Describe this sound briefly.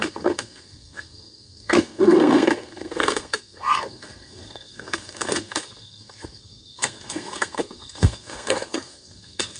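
Hand harvesting at a low oil palm: a string of sharp knocks and short rustling, scraping bursts from work in the palm's crown, over a steady high drone of insects.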